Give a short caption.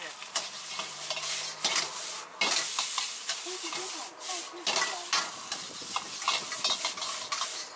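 Egg fried rice sizzling in a wok over a high flame, with a metal ladle scraping and clanking against the wok again and again as the rice is stirred and tossed.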